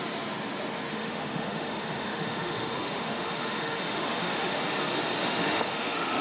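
São Paulo Metro Line 1 train running along the platform: a steady rumble of wheels and rail noise that slowly grows louder, with a short sharp click about five and a half seconds in.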